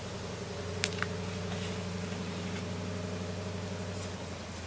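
Steady low motor hum with a few sharp pops of burning wood from a small campfire: two close together about half a second in and a louder one near the end.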